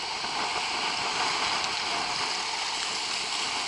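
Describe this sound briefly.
Choppy seawater splashing and lapping close to the camera, a steady rushing hiss with a few small sharp clicks.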